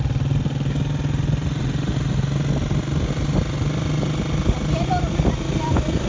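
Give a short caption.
Motorcycle engine running at low road speed, its note rising and falling with the throttle.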